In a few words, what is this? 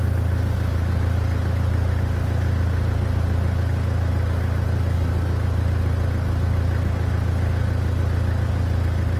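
car engine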